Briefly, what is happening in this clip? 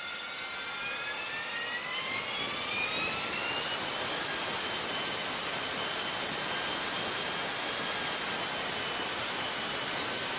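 AV-8B Harrier II's Rolls-Royce Pegasus turbofan running with a high-pitched whine.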